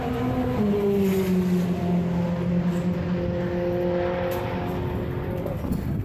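Race car engine running at a steady pitch in the pit lane. The pitch drops about half a second in, then sinks slowly and fades out about five and a half seconds in.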